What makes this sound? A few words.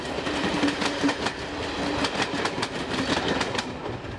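steam train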